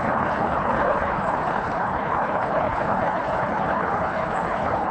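Freight train cars rolling steadily past on curved track: a constant rushing noise of steel wheels on rail.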